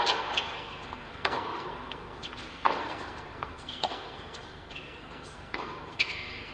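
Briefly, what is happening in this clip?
Tennis rally opening with a serve.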